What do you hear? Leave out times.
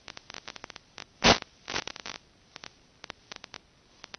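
Radio static from an FPV video receiver's audio channel with no microphone on the plane: irregular crackles and short bursts of hiss.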